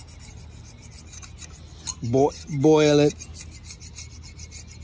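Razor blade held in locking pliers scraping old head gasket material off the cast-iron cylinder head of a Mitsubishi Satoh S370 tractor, in quick, short rasping strokes of about five a second.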